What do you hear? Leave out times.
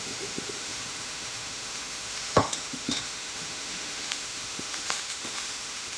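Mutton sizzling on a hot jingisukan grill plate.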